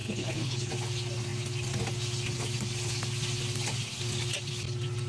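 Kitchen knife cutting through a raw kalabasa (squash) wedge on a chopping board, with a few sharp clicks of the blade meeting the board, the loudest about four and a half seconds in. A steady low hum runs underneath.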